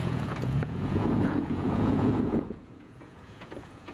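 Toyota FJ Cruiser's 4.0 L V6 engine working under load as the vehicle crawls a steep, rutted dirt track. It is loud for about the first two and a half seconds, then falls away to a quieter run with a few scattered clicks.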